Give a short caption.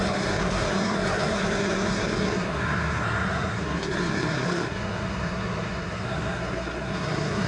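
A vehicle engine running under way, its pitch stepping between gears.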